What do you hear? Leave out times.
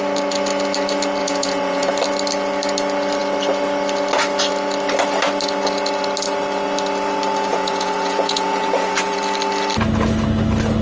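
Scattered light clicks and taps of an Allen key and screws being worked loose from the plastic sanding pad of a Parkside PMFS 200 C3 multi-function sander, over a steady drone of several held tones.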